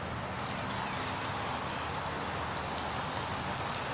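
Foil snack bag crinkling as a crab-eating macaque handles it, a few sharp crackles with the loudest near the end, over a steady outdoor hiss.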